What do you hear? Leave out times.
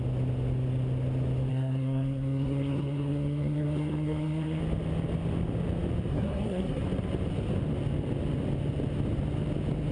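Formula Basic single-seater race car's engine heard from on board.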